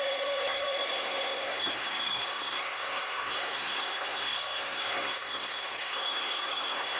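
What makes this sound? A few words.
shop vac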